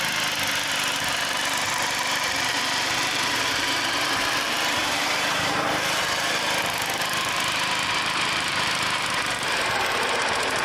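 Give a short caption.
Small gas engine of a vintage Mott hammer knife (flail blade) mower running steadily while mowing regular grass.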